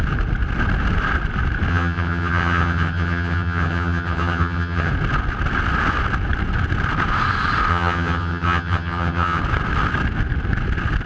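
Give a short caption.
Freefall wind rushing over a helmet-mounted camera's microphone: loud, steady buffeting with a hissing band above it that thins and returns in places.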